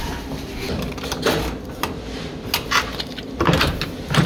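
Hotel room door being unlocked with a key card and opened: a cluster of sharp clicks and knocks near the end as the lock releases and the lever handle turns. A few fainter knocks come before it.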